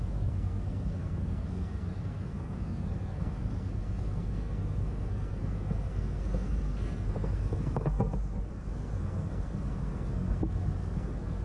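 Low, steady drone of a passing ship's engine, with wind buffeting the microphone and a few short knocks a little past the middle.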